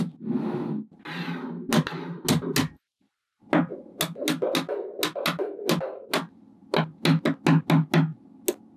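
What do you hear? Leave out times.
Small magnetic balls clicking and snapping together in quick runs of sharp clicks as they are pieced into a model. Softer rattling stretches fall between the runs.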